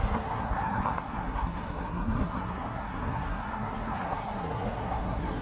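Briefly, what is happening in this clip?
Street traffic.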